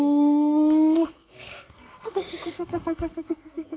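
A long, steady hummed 'mmm' that rises slightly in pitch and ends in a smacking kiss just over a second in. After a short pause comes a quick run of short voice pulses, about seven a second, that lasts to the end.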